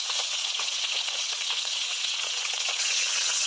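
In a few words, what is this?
frying fish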